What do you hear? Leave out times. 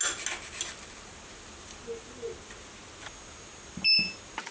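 Milling machine spindle spinning up with a rising whine and running steadily as an end mill cuts the ratchet pin slots in a part held in a dividing-head chuck.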